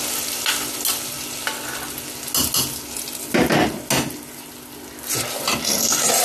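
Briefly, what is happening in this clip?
Hot coconut-oil tempering of shallots and dried red chillies sizzling as it is poured into the cooked beef curry.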